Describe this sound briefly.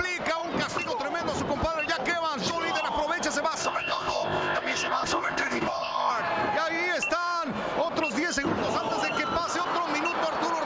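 Voices talking over crowd noise, with many sharp thuds of wrestlers hitting the ring canvas and cage.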